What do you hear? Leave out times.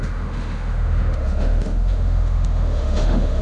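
Volvo motor grader's diesel engine running steadily under working load, with a whine that wavers in pitch, gravel scraping under the blade and a few sharp knocks.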